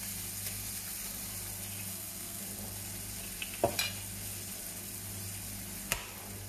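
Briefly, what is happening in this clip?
Chopped tomatoes and green pepper sizzling in oil in a frying pan, the sizzle slowly fading. A handful of sharp taps of a wooden spatula against the pan are heard as the food is stirred.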